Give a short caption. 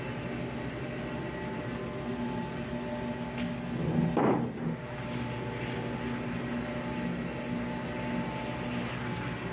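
Electric rotary floor scrubbing machine running steadily as its pad scrubs a wet concrete floor, a constant motor hum.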